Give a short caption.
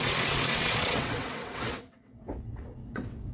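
Cordless impact wrench hammering on a front-axle suspension bolt to break it loose, in three bursts.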